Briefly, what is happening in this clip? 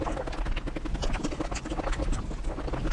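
Close-miked chewing and crunching of food, a dense run of crisp clicks and crackles.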